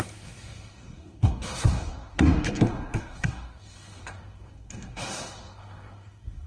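Footsteps on loose gravel: a run of about five steps starting about one and a half seconds in, then a few softer scuffs.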